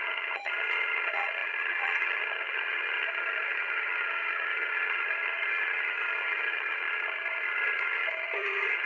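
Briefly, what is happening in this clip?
AOR AR-8600 communications receiver in upper sideband around 3.33 MHz putting out steady shortwave band noise.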